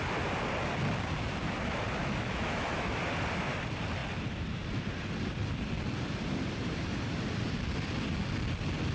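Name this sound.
wind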